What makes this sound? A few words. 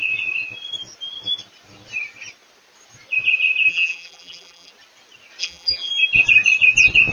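songbird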